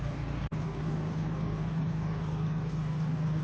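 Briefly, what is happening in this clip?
Siddeley Puma inline six-cylinder aero engine running steadily on a test stand.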